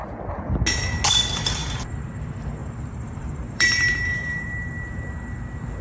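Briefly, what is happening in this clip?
Metal chains of a disc golf basket clinking and ringing as discs strike them.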